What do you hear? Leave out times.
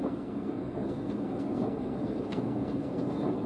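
Tobu 500 series Revaty electric train running, heard from on board: a steady running hum with a rhythmic clickety-clack of the wheels over rail joints.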